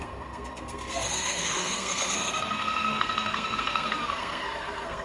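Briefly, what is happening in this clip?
Milling machine cutting a gear tooth into a brazed-up gear held in a dividing head, with a steady high-pitched machining whine.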